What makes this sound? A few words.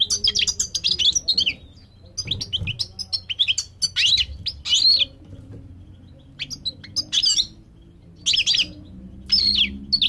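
goldfinch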